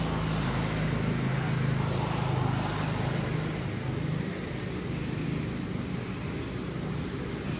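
A steady low engine hum, like a motor vehicle running.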